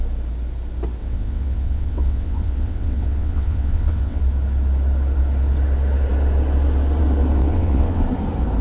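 Tennis balls struck by rackets a couple of times in a rally, faint sharp pops over a steady low rumble that briefly lets up near the end.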